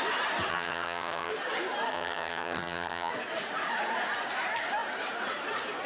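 A studio audience laughing in a long, sustained wave, with a few dull low thuds under it.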